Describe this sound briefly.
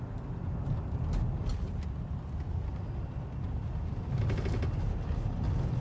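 Car driving.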